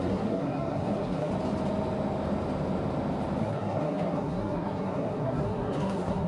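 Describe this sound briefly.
Mercedes-Benz O530G Citaro articulated bus heard from inside the passenger cabin while under way: engine and drivetrain running with a steady rumble and a whine.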